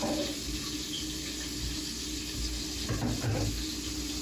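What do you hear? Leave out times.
Hands tossing chopped herbs and salted cherry tomatoes on a ceramic plate, with scattered soft knocks and clicks.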